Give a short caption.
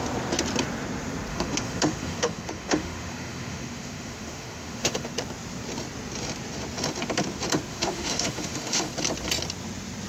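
Scattered light clicks and ticks of a small screwdriver being turned by hand to back out the screws in a car door panel, over a steady low background hiss.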